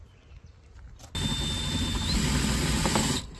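Cordless drill/driver driving a metal roofing screw through a clamp into ribbed sheet-metal siding. It runs for about two seconds, starting about a second in. Its high whine steps up in pitch partway through, then it stops suddenly.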